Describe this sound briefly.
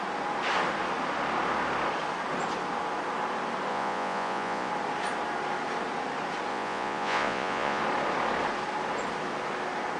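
Plasser & Theurer 08-32U multiple tie tamper at work tamping ballast: its diesel engine and hydraulics running steadily with a whining tone.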